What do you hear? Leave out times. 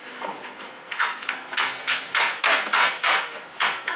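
A whisk knocking and scraping against a plastic mixing bowl while a flour mixture is stirred.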